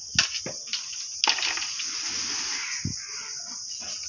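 A chopper blade working bamboo strips against a wooden plank: a few sharp knocks, then a rasp of about a second and a half, and a dull thump about three seconds in.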